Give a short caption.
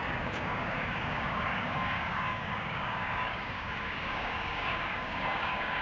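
Boeing 777-200ER airliner on final approach to land, its jet engines making a steady loud rush with a thin whine held at one pitch through it.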